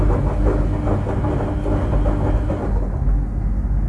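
Samsung front-load washing machine starting its wash cycle: a single sharp click right at the start, then a steady low hum with faint irregular noises over it.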